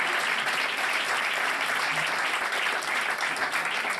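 Audience applauding, steady and dense.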